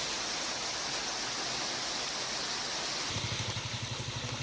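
Steady hiss of heavy rain falling. About three seconds in, a low, rapidly pulsing rumble joins it.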